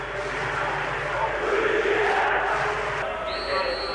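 Steady noise of a large stadium crowd waiting for kick-off. About three and a half seconds in, a long high-pitched referee's whistle starts, signalling the kick-off.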